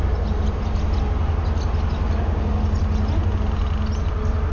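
Outdoor garden ambience: a steady low rumble and faint hum, with scattered faint, short high chirps.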